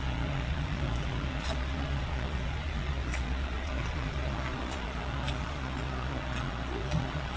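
Steady low machine hum over an even hiss, with a few faint light clicks and one short soft knock near the end.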